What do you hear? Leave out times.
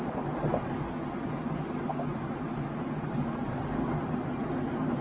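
Vehicle engine and tyre noise heard from inside the cab: a steady low drone over a hiss of tyres on a wet road.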